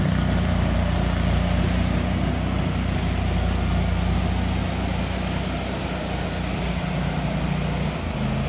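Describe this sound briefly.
Ride-on power trowel's small engine running steadily as the machine smooths a fresh concrete floor.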